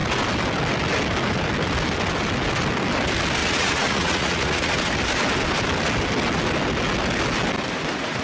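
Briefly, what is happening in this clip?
Loud wind buffeting the microphone on a moving motorcycle, with road and engine noise underneath.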